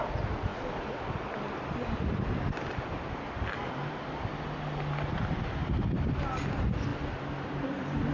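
Wind buffeting the camera's microphone outdoors: a rough low rumble with irregular knocks. About halfway through, a faint steady low hum joins in and stops just before the end.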